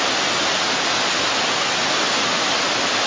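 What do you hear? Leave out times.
Iguazu Falls, a very large waterfall, with a steady, dense rush of falling water.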